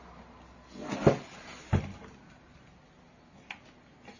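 Xiaomi Smart Air Fryer Pro 4L being handled on a table: a short rustle runs into a sharp knock about a second in, and a second knock follows half a second later. A few faint light clicks come near the end.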